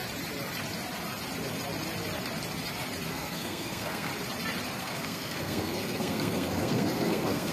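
Torrential rain falling steadily on a flooded street, a continuous hiss of rain and running water that grows a little louder about five and a half seconds in.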